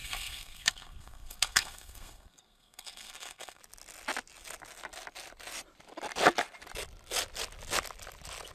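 A cleaver blade slicing through a raw head of green cabbage: crisp, cracking crunches as the leaves split, loudest about six and a half seconds in. Before that, a few sharp snaps and rustles.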